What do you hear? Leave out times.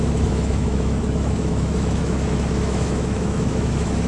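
Steady wind and water noise aboard a sailboat under way, with a faint steady hum underneath.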